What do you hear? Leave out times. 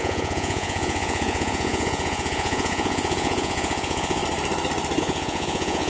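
Small petrol engine of a long-tail river boat, driving its propeller on a long shaft, running steadily at cruising speed with an even, rapid firing beat.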